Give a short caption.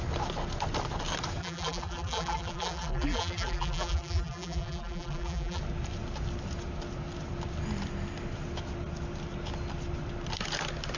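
Cardboard box of a curtain rod being opened and handled with gloved hands.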